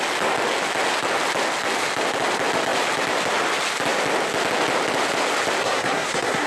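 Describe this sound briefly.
Fireworks firing a rapid series of sharp bangs, one after another.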